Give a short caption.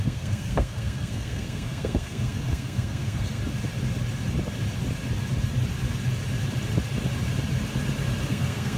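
Passenger train pulling out of a station, heard from a carriage window: a low running rumble that grows louder as it gathers speed.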